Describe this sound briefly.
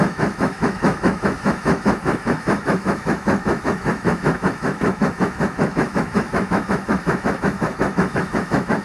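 Steam locomotive working under steam.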